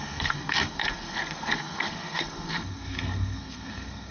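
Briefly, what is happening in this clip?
Irregular sharp metal clinks and knocks as steel spring-compressor hooks and tools are worked onto a car's front coil spring.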